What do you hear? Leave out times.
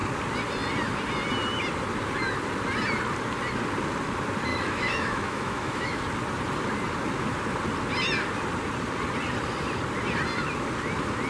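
A flock of gulls calling over and over in short, scattered squawks as they swoop and feed, over a steady rush of flowing river water.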